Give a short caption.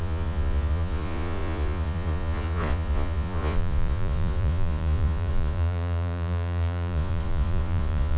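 A compact track loader's diesel engine idles steadily. Over it, a laser-level receiver on a grade rod gives a couple of clicks.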